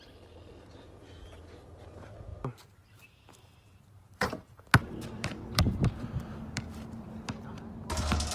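Outdoor wind rumble on the microphone, with two sharp knocks about halfway through as a basketball strikes the hoop; the wind gets louder near the end.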